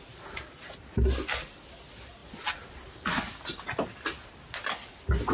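Someone clambering across attic boards strewn with sawdust and debris: a heavy thump about half a second in, scattered light knocks and clicks, and a louder scuffing burst near the end.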